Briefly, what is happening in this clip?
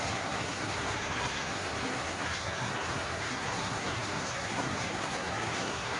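Heavy rain pouring down in a dense, steady hiss with no let-up.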